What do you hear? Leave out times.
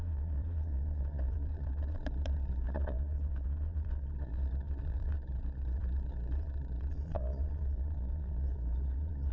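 Wind buffeting a GoPro action camera's microphone while riding a bicycle on a paved path: a loud, steady low rumble.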